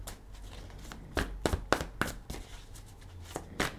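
A deck of cards being shuffled by hand: a scatter of irregular card flicks and snaps, a few sharper ones around the middle and just before the end.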